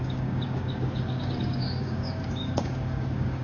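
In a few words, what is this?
bird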